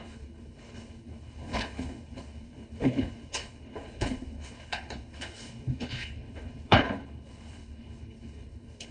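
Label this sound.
knocks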